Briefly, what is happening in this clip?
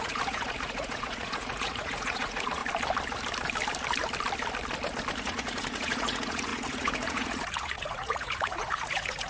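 Small motor of a miniature model engine running with a loud, fast rattling buzz, driving a string belt to a miniature water pump.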